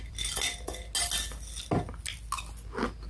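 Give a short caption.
Close-up crunching of crisp, charred dry-fried instant noodles being chewed.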